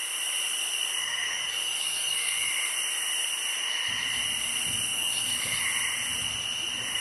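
Night chorus of insects: a steady high-pitched shrill, with softer calls pulsing every second or so.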